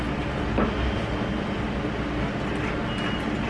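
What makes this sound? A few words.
machine noise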